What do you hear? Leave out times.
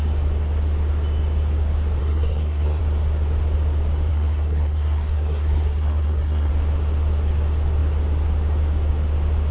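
Steady low drone of a diesel train's engine running.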